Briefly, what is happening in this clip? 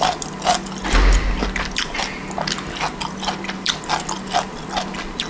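A person eating dumpling soup and buckwheat noodles close to the microphone.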